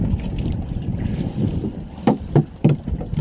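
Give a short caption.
Wind buffeting the microphone over water around a small fishing boat at sea.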